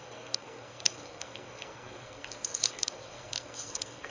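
Otters chewing and biting raw salmon chunks: irregular wet clicks and smacks, the loudest about a second in, with a quick run of clicks around three seconds.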